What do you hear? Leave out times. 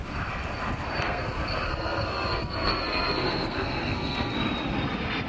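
Cessna Citation XLS business jet's twin Pratt & Whitney PW545B turbofans at takeoff power as it lifts off and climbs past: a steady jet rush with a high whine that slides slowly down in pitch as the jet goes by.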